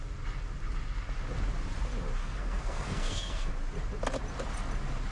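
Toyota Tacoma pickup driving slowly over a wet, rutted dirt road, heard from inside the cab: a steady low rumble of engine and tyres, with a few sharp knocks a little after four seconds in.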